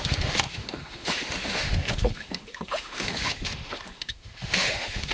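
Sea water lapping and sloshing against the hull of a small fishing boat, with a low rumble and scattered light knocks and clicks.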